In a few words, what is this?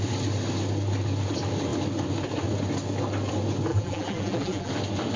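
chicken plucker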